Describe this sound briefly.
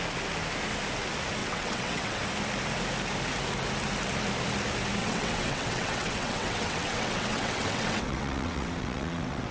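Steady rushing of running water, even and unbroken, with a faint low hum of traffic under it at times.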